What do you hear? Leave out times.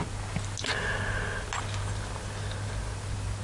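Scattered light clicks and taps of small parts and tools being handled on a nitro RC truck engine.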